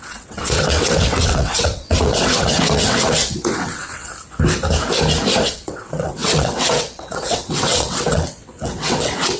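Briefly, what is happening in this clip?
A wire whisk beating thick batter in a stainless steel bowl.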